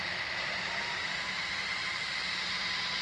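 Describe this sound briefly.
Jet engines of a taxiing Airbus A320-family airliner running at low thrust: a steady rushing noise with a high whine and a low hum underneath.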